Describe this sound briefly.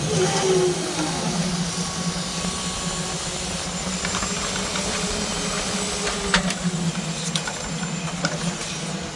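Log truck's hydraulic knuckle-boom loader working while it unloads logs: the engine runs steadily under load, with hydraulic whine rising and falling in pitch as the boom and grapple move. A few short knocks come from the logs being dropped onto the pile.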